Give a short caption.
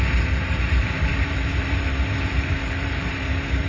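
Small air-cooled single-cylinder Yamaha dual-sport motorcycle engine running steadily at cruising speed, with wind rushing over the camera.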